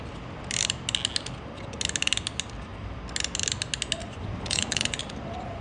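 A small hand-held ratcheting mechanism clicking in four short bursts of rapid clicks, about a second and a half apart. A faint wavering whine can be heard near the start and the end.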